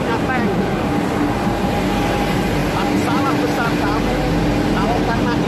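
Steady outdoor street noise with voices of people talking on and off, clearest in the second half.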